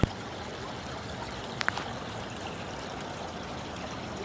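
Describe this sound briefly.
Water running and trickling steadily over the rocks and pebbles of a garden pond's stream and waterfall. A few brief sharp clicks cut through it.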